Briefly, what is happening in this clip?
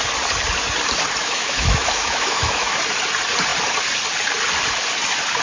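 A small rocky stream running with a steady rush of water.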